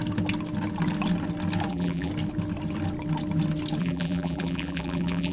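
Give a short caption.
Chilled water from an isolated pipe pouring out of a drain fitting in a steady stream and splashing into a plastic bucket, slowly getting quieter as the flow eases. A steady low hum runs underneath.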